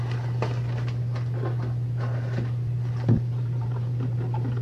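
Small handling noises on a kitchen counter: light rustles and clicks, with one louder knock about three seconds in, over a steady low hum.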